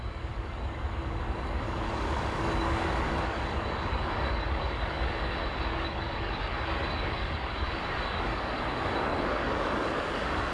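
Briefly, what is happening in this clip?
Boeing 747-400 freighter's four jet engines running at taxi power: a steady low rumble with a thin, even high whine over it.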